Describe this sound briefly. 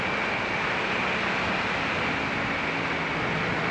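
Honda Click 150i scooter's single-cylinder engine running steadily while riding, under a steady rush of wind and road noise on the action camera's microphone.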